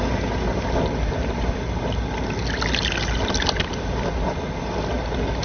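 Wet wool fiber being gathered by hand in a plastic tub of soaking water, then lifted out so water streams and drips back into the tub, with a brighter patch of splashing and trickling about two and a half seconds in.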